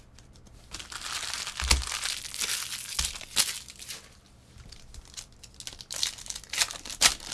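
Crinkling and tearing of a trading-card pack wrapper being ripped open and the cards pulled out, in two stretches of rustling with several sharp crackles.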